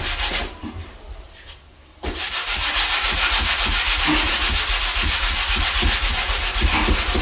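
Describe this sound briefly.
Sanding sponge rubbed in quick back-and-forth strokes over dried lightweight spackle on a painted wood door casing, smoothing the filled nail holes flush.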